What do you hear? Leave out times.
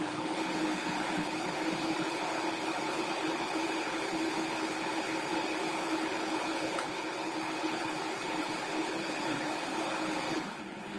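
High-powered countertop blender running at full speed, giving a thick fruit smoothie a final blend.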